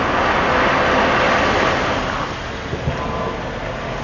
Da'an District, Taipei - Construction, traffic noise
Construction, traffic noise, Sony ECM-MS907, Sony Hi-MD MZ-RH1